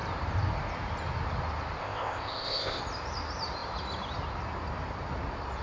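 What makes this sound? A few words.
thunder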